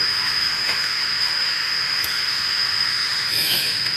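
Insects singing one steady, unbroken high-pitched tone over a soft hiss.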